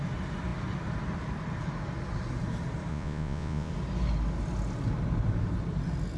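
Steady road and engine rumble heard from inside a moving car's cabin, swelling slightly about four and a half seconds in.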